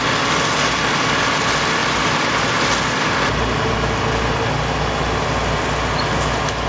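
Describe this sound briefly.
Heavy diesel engine of fire apparatus running steadily under a constant rushing noise.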